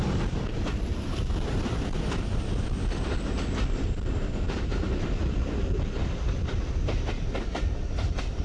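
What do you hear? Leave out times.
English Electric 16CSVT V16 diesel engine of a Class 50 locomotive working hard under full power just ahead, with wheels clattering over the rail joints, the din echoing in a tunnel.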